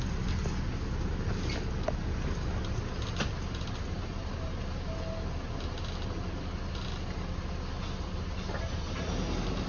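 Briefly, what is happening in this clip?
Minibus engine and road noise heard on board, a steady rumble.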